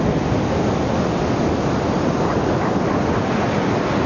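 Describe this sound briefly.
Ocean surf washing onto the shore, a steady rushing noise.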